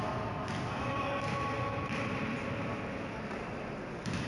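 Basketball game sound in a sports hall: a handful of sharp ball bounces or thuds, about four in all, over a steady din of players' movement and voices.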